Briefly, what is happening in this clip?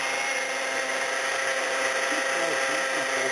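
Vintage Waring blender motor running steadily at speed, blending crushed ice and liquid into a piña colada.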